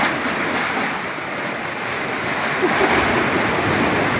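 Rough sea surging and slapping against the legs of a fishing platform: a steady wash of surf noise.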